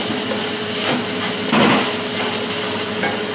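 Diced peppers and onions sizzling steadily in a non-stick wok while being stirred with a plastic spatula, with one sharp knock against the pan about one and a half seconds in.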